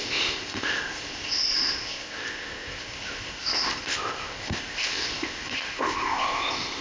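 Seven-week-old Doberman puppies play-fighting, with faint, scattered high yips and small growls. A single sharp click about four and a half seconds in is the loudest sound.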